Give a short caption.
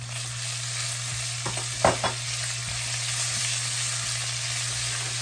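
Chopped garlic, cumin and dried red chillies sizzling in hot oil in a nonstick pan for a tadka, stirred with a silicone spatula that knocks against the pan now and then.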